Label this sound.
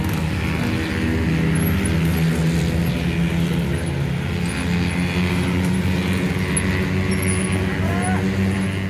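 motorcycle engine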